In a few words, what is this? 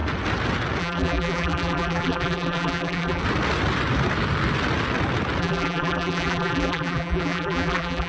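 car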